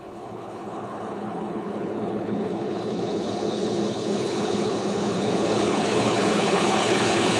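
A roar of noise over a low steady hum grows steadily louder for about eight seconds, then cuts off abruptly near the end.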